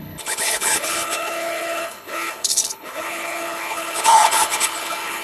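Cordless drill/driver driving wood screws through washers into plywood, played back four times fast so the motor's whine is raised in pitch. The motor spins up and stops about four times, with short rattling bursts between runs.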